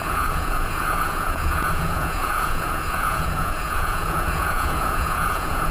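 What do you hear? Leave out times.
Small freeline skate wheels rolling over asphalt: a steady rolling rumble with a constant higher whir over it, and a few light clicks.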